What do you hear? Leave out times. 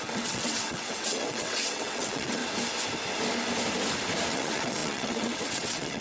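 Passenger train running along the track, heard from an open window of the moving carriage: a steady rumble and wind rush, with sharp wheel clicks over the rail joints every so often.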